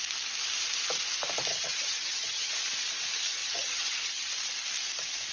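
Sliced onion, bell peppers and carrots sizzling steadily in hot curried oil in a non-stick frying pan while being stirred with a spatula.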